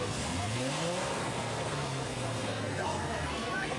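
Four-cylinder enduro race car engine revving up, its pitch rising for about a second and then holding steady for a couple of seconds, with people talking nearby.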